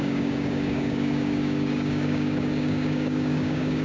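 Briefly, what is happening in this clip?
Motorcycle engine running under way, with wind rushing over the microphone.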